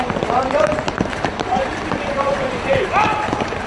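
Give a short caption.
Outdoor street sound as police walk a detained man into a building: footsteps of several people, faint scattered voices and many sharp clicks.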